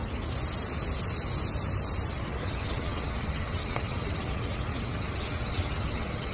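Cicadas buzzing in one steady, high, unbroken drone, over a low background rumble.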